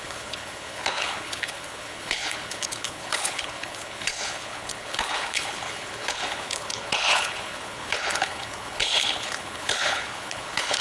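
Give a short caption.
Machete chopping into a small log.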